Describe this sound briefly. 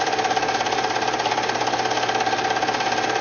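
Film projector running steadily: a fast, even mechanical clatter with a constant whine over it.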